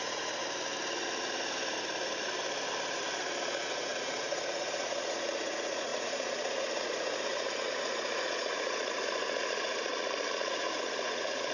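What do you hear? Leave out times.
John Deere farm tractor's diesel engine running hard under load, pulling a weight-transfer sled, with a steady rattle from the rig.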